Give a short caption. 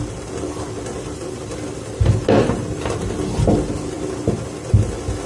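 Kitchen utensil clatter: about half a dozen scattered knocks and clinks of steel utensils and a wooden rolling pin on a wooden board.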